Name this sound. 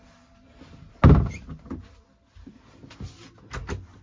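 door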